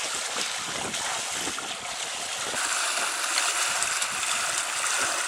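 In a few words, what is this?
water and wind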